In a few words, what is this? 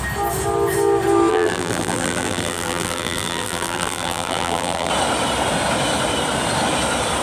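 passenger train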